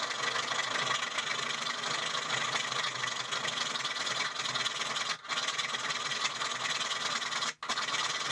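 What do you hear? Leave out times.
Hand files rasping steadily over the steel head of an old hammer, broken several times by brief pauses.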